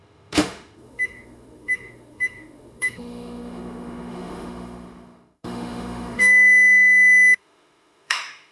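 Microwave oven: a click as the door shuts, four short keypad beeps, then the oven running with a steady hum. As the run ends, one long beep of about a second signals that cooking is done, and a click follows.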